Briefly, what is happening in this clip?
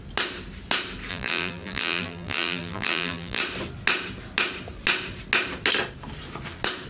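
Blacksmith's hand hammer striking a red-hot axe head on a steel post anvil.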